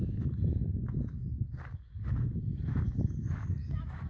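Footsteps of a person walking on a gritty dirt and stone path, short scuffing steps every half second or so, over a steady low rumble.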